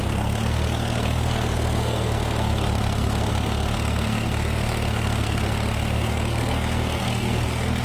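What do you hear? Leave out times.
John Deere tractor's diesel engine running steadily with a low rumble as the tractor drives through flooded paddy mud, heard close up from the driver's seat.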